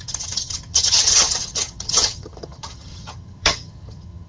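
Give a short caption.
Panini Recon foil packs of trading cards being torn open and handled: irregular sharp clicks and taps with several bursts of crinkling and tearing foil.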